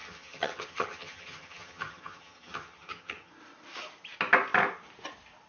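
Screwdriver backing small screws out of an electric shower's plastic housing: scattered light clicks and scrapes of metal on plastic, with a louder run of clicks about four seconds in.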